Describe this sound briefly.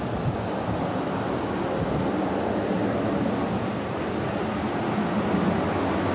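Steady rumble of an approaching airliner's engines that grows gradually louder, mixed with wind noise on the microphone.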